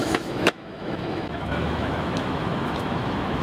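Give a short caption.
Tram running beside the platform.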